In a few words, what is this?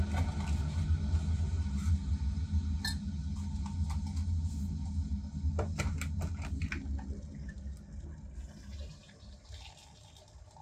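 water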